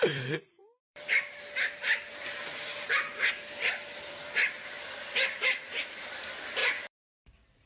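Small dog, a Pomeranian, yapping in a dozen or so short, sharp barks at an uneven pace over a steady whirring noise with a faint hum; the yapping stops abruptly about six and a half seconds in. A brief falling moan comes just before it.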